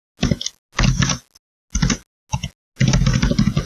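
Typing on a computer keyboard: quick runs of keystrokes with short pauses between them, the longest run near the end.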